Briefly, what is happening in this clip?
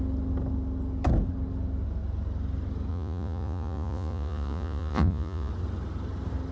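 Ford Fiesta 1.0 EcoBoost three-cylinder engine idling steadily.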